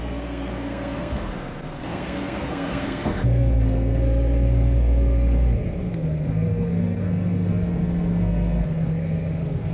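Diesel engine of a JCB telehandler running under load as its bucket works jammed dung out of a tipping trailer. About three and a half seconds in the sound switches to a louder, steady engine drone heard from inside the cab.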